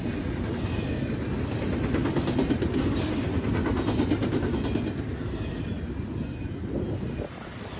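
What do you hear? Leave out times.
BNSF double-stack intermodal freight cars rolling past: a steady rumble of steel wheels on rail with repeated clicks.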